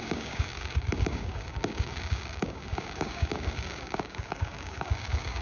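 Aerial fireworks shells bursting overhead: an irregular rapid series of sharp bangs and pops, two or three a second, over a continuous crackle between them.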